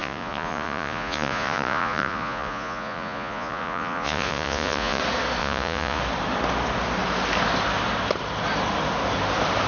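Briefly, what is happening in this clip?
Tennis ball struck with a racket during a groundstroke rally.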